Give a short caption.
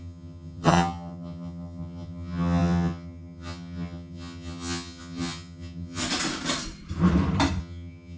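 Metal kitchenware knocking and clinking: pots, a strainer and utensils handled while fish stock is strained.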